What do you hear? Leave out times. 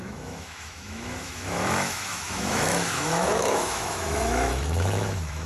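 Mercedes-AMG sedans' V8 engines revving hard in repeated surges while doing donuts on a wet road, the pitch climbing and dropping again and again.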